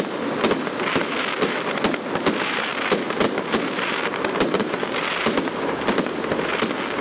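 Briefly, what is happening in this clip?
Aerial fireworks shells bursting in quick succession.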